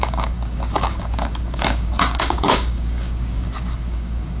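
Clicking and crackling of a thin plastic takeaway food container being handled, with a few sharp plastic snaps a little past the middle.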